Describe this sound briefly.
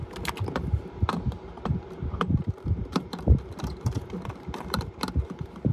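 Irregular clicking, rattling and knocking of hands working among cables in black corrugated plastic wire loom, over a faint steady hum.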